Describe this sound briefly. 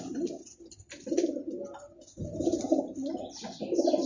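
Domestic racing pigeon cooing in three low, pulsing phrases.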